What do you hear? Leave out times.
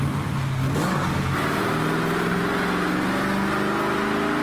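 LS-based V8 in a BMW E36 M3 running under load on a chassis dyno during tuning, its rear tyre spinning the roller.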